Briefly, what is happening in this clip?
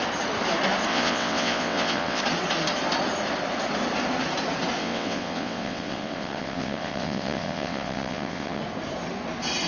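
Locomotive-hauled passenger train rolling slowly through station pointwork, its wheels clattering over the rail joints.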